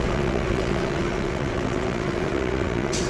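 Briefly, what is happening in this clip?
Interior running noise of a Wright StreetDeck double-decker bus, heard from the top deck while under way: a steady engine and road rumble, with the exhaust blowing from a leak.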